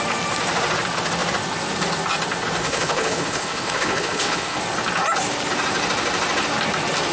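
Garlic cloves rubbed back and forth on a small metal hand grater over a cutting board: a soft, repeated rasping scrape with a few light clicks, and one brief louder sound about four and a half seconds in.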